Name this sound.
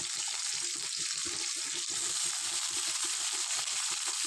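frying onions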